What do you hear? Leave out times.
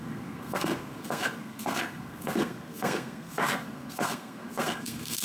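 Chef's knife chopping an onion on a wooden cutting board.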